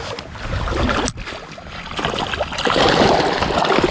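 Water splashing as a hooked rainbow trout thrashes at the surface close to the angler while being brought to the net, louder from about three seconds in. A single sharp knock comes a little over a second in.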